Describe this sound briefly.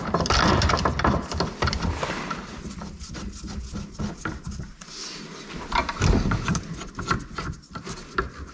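Steel tube and cut sheet-steel gusset plates being handled on a workbench while bar clamps are slid into place and tightened to hold the tube along the bench edge.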